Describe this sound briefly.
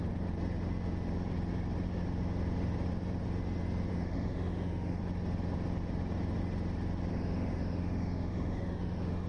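Robinson R22 helicopter in cruise flight, heard from inside the cockpit: its piston engine and rotors run steadily with an unchanging low hum.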